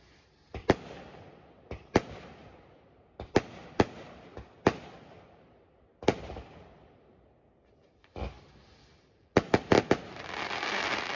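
Fireworks going off: a series of sharp bangs, each echoing away, then a quick cluster of cracks and a spell of crackling near the end.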